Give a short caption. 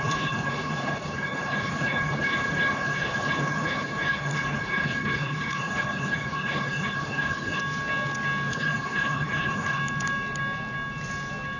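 Railroad crossing signal bell ringing steadily with the gates down and lights flashing, its ring held as a constant bright tone, over a low steady hum.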